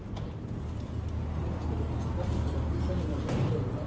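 Steady low hum of an idling vehicle engine, with one loud knock or clatter about three and a half seconds in, as of a wheeled stretcher being handled beside the ambulance.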